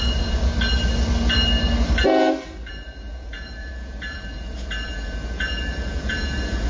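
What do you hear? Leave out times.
Approaching CSX freight train.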